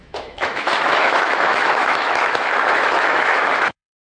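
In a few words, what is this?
audience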